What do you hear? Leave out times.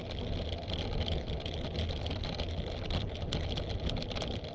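Cyclocross bike ridden fast over a rough dirt trail: a steady rumble of tyres and wind on the microphone, with the bike rattling and a few sharp knocks over bumps.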